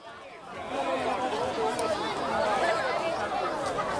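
Crowd of spectators chattering, many voices overlapping at once, swelling to full level about a second in.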